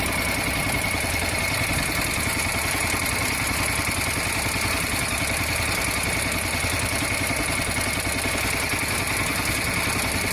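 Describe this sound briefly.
Small fishing boat's engine running steadily at an even pitch as the boat moves through the water.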